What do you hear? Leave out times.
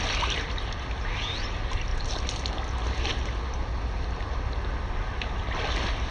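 Pool water splashing, sloshing and trickling as a person wades and stands up in a shallow inflatable pool, with water running off a soaked nylon tracksuit.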